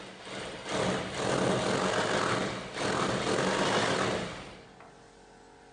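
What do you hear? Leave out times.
Corded hammer drill boring into a painted masonry wall.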